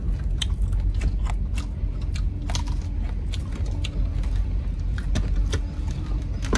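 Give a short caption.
A person chewing crispy deep-fried crocodile head, with many sharp crunches of the fried skin all through.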